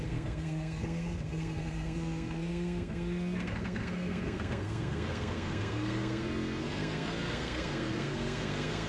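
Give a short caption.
Ford Maverick's 427 V8 heard from inside the cabin.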